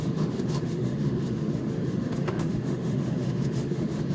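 Serrated bread knife sawing through the crust and crumb of a baked loaf cake in its tin: a soft, repeated rasping of knife strokes over a steady low hum.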